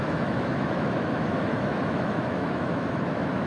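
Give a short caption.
Ocean surf: a steady rushing wash of waves breaking and running up the beach.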